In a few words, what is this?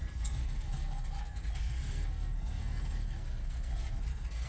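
truck engine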